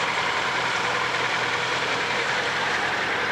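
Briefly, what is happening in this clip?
Car engine idling steadily, under an even background hiss.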